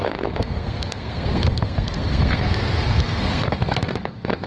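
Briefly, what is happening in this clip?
Aerial firework shells bursting in a rapid, unbroken barrage, deep booms mixed with sharp cracks and crackle.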